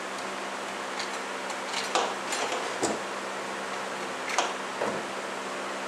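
Occasional light metallic clinks as the overdrive clutch frictions and steel plates are slid out of a 42LE transmission's input clutch retainer, over a steady low hum.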